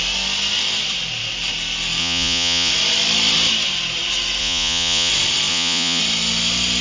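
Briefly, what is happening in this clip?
Honda CB500X's 471 cc parallel-twin engine on its stock exhaust, revving under load on a dyno.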